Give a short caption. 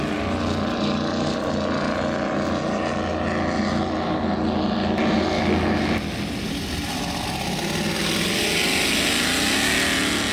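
Engines of several offshore racing powerboats running hard as the boats accelerate away, the engine notes gliding up and down in pitch as they pass.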